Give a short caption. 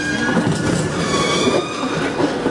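Paris Métro line 8 train creeping to a stop at a platform.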